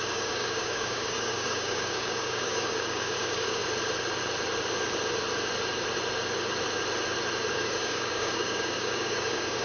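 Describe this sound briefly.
Electric kettle heating water at about 75–80 °C, not yet boiling: a steady, even hiss as the water nears the boil.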